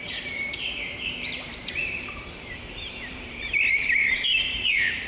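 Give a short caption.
Songbirds singing.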